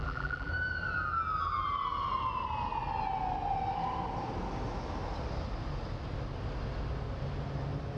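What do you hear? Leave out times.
Emergency-vehicle siren over steady low traffic noise.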